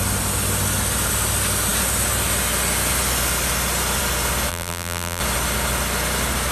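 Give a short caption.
Timberking 1220 band sawmill's gasoline engine running steadily while the band blade cuts thin siding boards from a southern yellow pine cant.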